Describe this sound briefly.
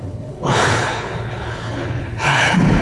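A man breathing hard while pressing heavy dumbbells.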